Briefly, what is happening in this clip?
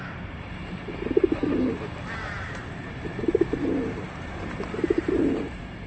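Feral pigeons (rock doves) cooing.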